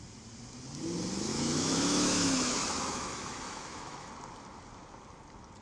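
Mercedes-Benz ML63 AMG's 6.2-litre V8 driving past: the engine note climbs and swells to its loudest a little over one and a half seconds in, then drops in pitch and fades as the SUV moves away.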